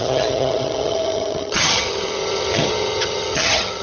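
Pneumatic nail gun firing three sharp shots about a second apart, starting about two seconds in, over a steady hum.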